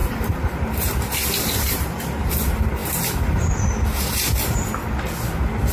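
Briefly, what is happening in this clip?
Light clicks as garlic cloves and ginger pieces drop into a black stone mortar.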